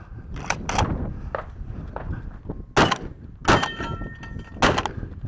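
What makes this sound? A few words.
shotgun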